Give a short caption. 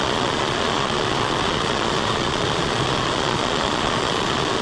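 Steady rush of airflow over a wing-mounted camera on an aerobatic biplane in flight, with the piston engine's low hum running steadily underneath.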